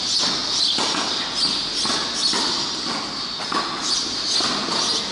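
Tennis shoes stepping and scuffing on a clay court, with a racket hitting a tennis ball during a rally. Sharp knocks come roughly every half second over a steady gritty scuffing.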